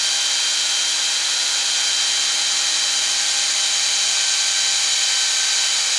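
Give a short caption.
Cordless drill with a 3 mm bit drilling a pilot hole into a speargun muzzle, a steady motor whine.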